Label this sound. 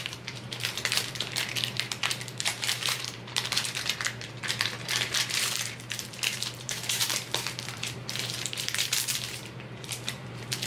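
snack wrapper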